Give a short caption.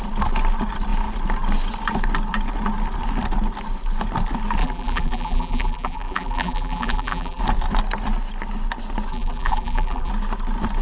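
Mountain bike running fast down a rocky forest trail: the rear freehub's ratchet buzzes while it coasts, and the tyres crunch over loose stones. Frequent sharp knocks and rattles come from the bike jolting over rocks, with a steady low rumble of wind on the microphone.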